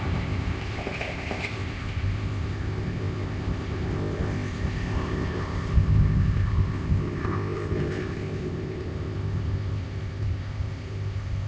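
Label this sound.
background rumble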